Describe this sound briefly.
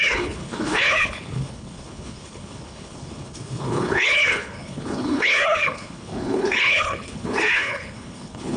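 Snowshoe cat meowing over and over.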